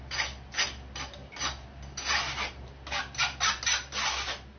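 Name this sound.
spoon and strainer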